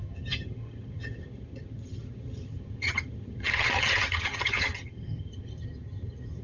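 Miniature stainless-steel toy kitchenware being handled: a dull thump at the start, a few light metallic clicks, then a dense clattering rattle of small steel pieces about three and a half seconds in, lasting just over a second.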